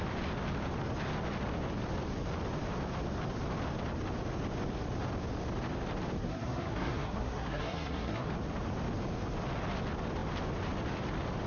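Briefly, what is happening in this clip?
Heavy, steady wind rushing over the microphone of a rider on a Zero electric motorcycle at highway speed.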